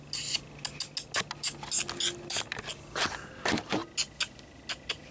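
A run of sharp, irregular clicks and taps, several a second, over a faint steady hum. A loud low rumble starts just before the end.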